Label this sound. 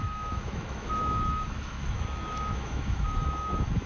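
forklift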